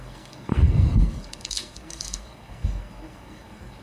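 Hands handling a foil-wrapped trading-card pack on a wooden tabletop: a few soft thumps about a second in as the pack is taken from the stack and set down, then two brief crinkles of the wrapper.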